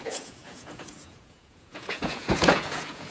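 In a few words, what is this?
handling noise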